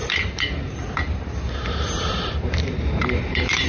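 Light metallic clicks and scrapes of tweezers working at a compressed valve spring retainer to pull out the split retaining key (valve keeper). There are a few clicks early on and a quick cluster of sharper clicks near the end, over a low steady hum.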